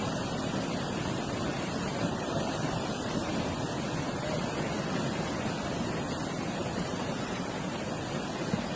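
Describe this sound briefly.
Landslide.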